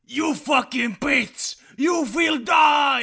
Speech > Solo speech
You fucking bitch you will die!
Recorded with Rode NT1-A
horror, human, male, man, movies, voice, yelling